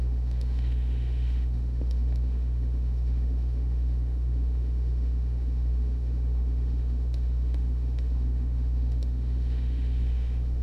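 Steady low electrical hum, with a few faint clicks.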